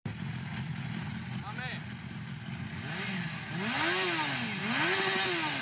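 Suzuki Bandit inline-four motorcycle engine with an aftermarket exhaust, idling steadily at first. About three seconds in, it is revved in repeated throttle blips, the pitch rising and falling roughly once a second and getting louder.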